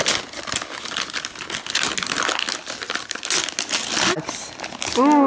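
Wrapping paper being torn and crumpled by hand as a present is unwrapped: an irregular run of crinkling rustles and rips.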